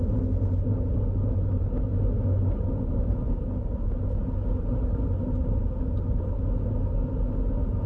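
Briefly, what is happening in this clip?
Steady wind and road rumble from riding a road bike at race speed, with wind buffeting the microphone and tyres humming on the pavement.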